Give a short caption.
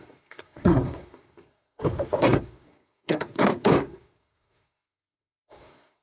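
A series of thunks and clunks, about six in all, as the swing-open tailgate and lift-up rear glass of a 1996 Buick Roadmaster Estate Wagon are worked and shut.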